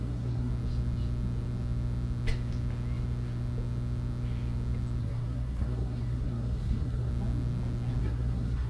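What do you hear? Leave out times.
Scattered clicks and light knocks of a laptop being worked, keys and mouse, over a steady low room hum.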